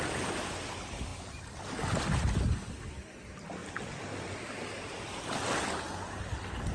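Sea waves washing in on a beach, a steady wash of surf with wind on the microphone, and two louder, low rushes of surge, one about two seconds in and another near the end.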